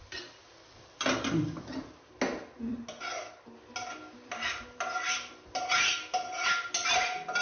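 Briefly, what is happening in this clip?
A metal spoon scraping and clinking against a steel pot and a small iron kadai as hot tempering is scraped from the kadai into the rice and dal.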